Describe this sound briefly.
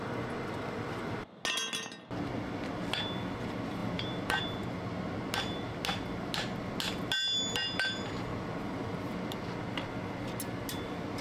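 Blacksmith's hand hammer striking hot steel on an anvil while forging a pitchfork, each blow ringing metallically. The blows come in quick runs with short pauses between, over a steady background noise.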